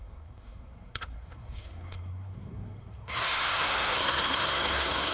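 Battery-powered Denzel reciprocating saw starting up about three seconds in and running steadily at full speed as it cuts through a tree branch, a loud, even buzz.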